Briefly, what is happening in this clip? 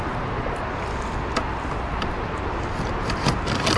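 Steady low rumbling noise with scattered knocks and small splashes as a wheeled kayak cart is lifted out of shallow water and handled against a plastic kayak.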